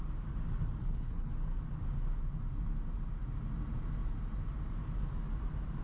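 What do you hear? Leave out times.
Renault Trafic van on the move, a steady low rumble of engine and road noise with no change in pace.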